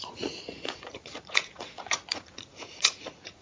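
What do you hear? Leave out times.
Close-miked crunching and chewing of whole shrimp, shells included, in irregular crackly bites.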